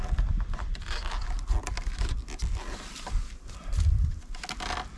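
Crackling, crunching and scraping of close handling and movement, over a low rumble of handling noise on the microphone that stops abruptly at the end.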